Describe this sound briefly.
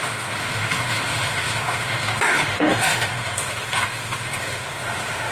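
Water running and splashing in a stainless steel sink as a whole carp is rinsed by hand.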